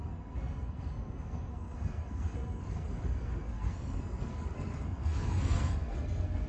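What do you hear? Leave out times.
R143 subway train heard from inside the car as it runs along elevated track and slows into a station.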